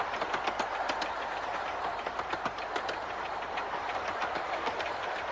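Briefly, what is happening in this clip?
Romney, Hythe & Dymchurch Railway No.5, a 15-inch gauge steam locomotive, running along the line: a steady rush of running noise with many quick clicks of wheels over the rail.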